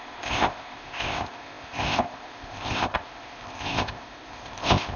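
Kitchen knife slicing crosswise through a scored onion half on a cutting board to dice it, about one cut a second. Each stroke is a short crunching slice that ends in a sharp knock of the blade on the board.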